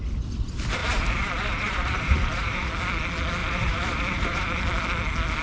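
Abu Garcia Revo4 S baitcasting reel being cranked steadily to retrieve a lure, a continuous fine whirring buzz that starts about half a second in.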